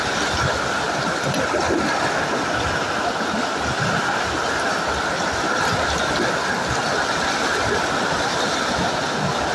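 River water rushing steadily past, with a couple of faint knocks about one and a half seconds in.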